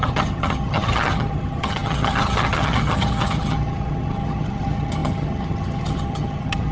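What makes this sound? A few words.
ladder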